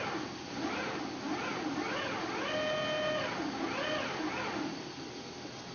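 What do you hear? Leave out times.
Eagle CP60H pyramid roll bender rolling a metal angle through its rolls.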